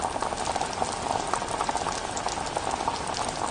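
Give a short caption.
Chilli cooking on the heat: a steady bubbling with many small pops.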